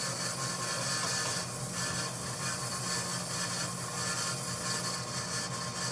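A 20-inch Jet bandsaw with a carbide-tipped Laguna Resaw King blade running and cutting through a dogwood log. A steady motor hum sits under an even hiss from the blade in the wood.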